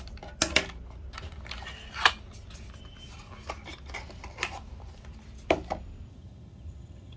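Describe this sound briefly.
Handling a small cardboard box and a clear plastic blister tray holding a 1:64 diecast model car: scattered rustling, scraping and crinkling with a few sharp clicks, over a low steady hum.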